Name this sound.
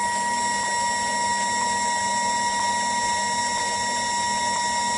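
soldering machine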